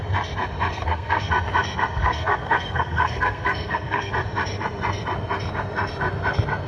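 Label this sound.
model train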